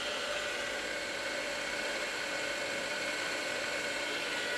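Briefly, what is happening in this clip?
HBM BF 45 Profi drilling and milling machine running with its spindle turning: a steady mechanical whine made of several fixed tones over a hum.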